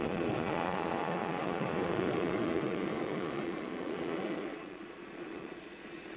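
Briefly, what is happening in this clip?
Steam locomotive boiler blow-off valve opened: steam and hot water rush out with a steady hiss as mud and loose scale are blown from the boiler.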